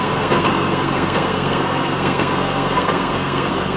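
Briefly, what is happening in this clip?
Railroad motorcar's small engine running steadily as the car rolls along the track, with a few sharp clicks here and there.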